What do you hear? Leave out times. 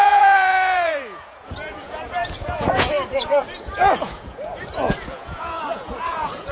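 On-court game sounds on a hardwood basketball floor: a ball being dribbled and sneakers squeaking.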